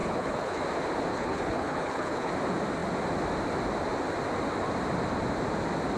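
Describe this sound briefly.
Steady rush of water and air as an inflatable raft slides down an enclosed water-slide tube.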